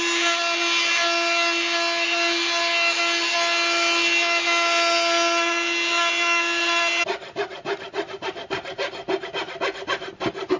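Oscillating multi-tool with a triangular sanding pad sanding the edge of a plywood board, giving a steady high hum. The hum stops suddenly about seven and a half seconds in and gives way to rapid back-and-forth strokes of a hand saw cutting a thin wooden strip.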